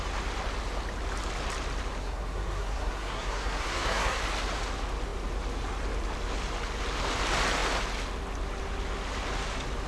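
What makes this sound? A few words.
waves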